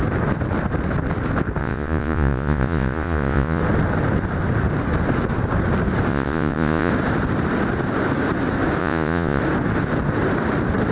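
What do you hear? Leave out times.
Steady road and wind noise from a moving car, with wind rushing over the microphone and no distinct engine note or other events.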